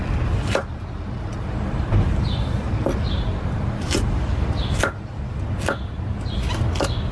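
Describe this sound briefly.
Knife chopping a carrot on a round wooden chopping board.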